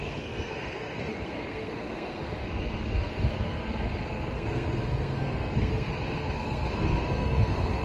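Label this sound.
train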